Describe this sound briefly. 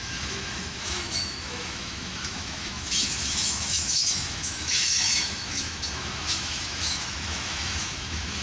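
Empty covered hopper cars of a freight grain train rolling slowly around a curve. The wheels give a steady low rumble on the rails.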